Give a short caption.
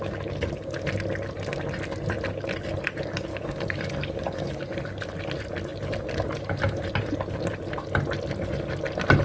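Steady bubbling of the stew of browned lamb, onion and oil with fava beans in an aluminium pressure cooker on the burner, with three short knocks as carrot sticks are laid into the pot.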